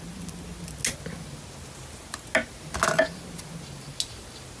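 A few sharp clicks from small fly-tying scissors snipping at a dry fly held in the vise, the loudest about a second in, with a short cluster of clicks and handling noise around three seconds in.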